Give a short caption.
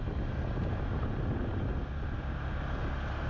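Honda ADV150 scooter's single-cylinder engine running steadily while riding, with wind and road noise rushing over the mount.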